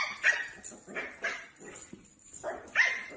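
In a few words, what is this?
dog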